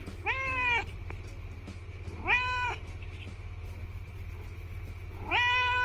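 Russian Blue cat meowing three times, short calls a couple of seconds apart, begging for food.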